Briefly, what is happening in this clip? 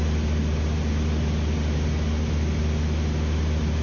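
Cessna 152's four-cylinder Lycoming engine and propeller droning steadily in flight, heard inside the cabin with a rush of air noise.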